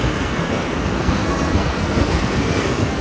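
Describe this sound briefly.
Small ocean waves breaking and washing in over rocks and a sandy cove, a steady rush of surf, with wind rumbling on the microphone.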